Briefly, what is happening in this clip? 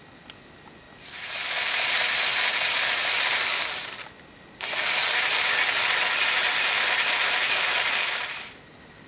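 LEGO Power Functions XL motor driving the trike's plastic Technic gear train and differential, a steady mechanical whir.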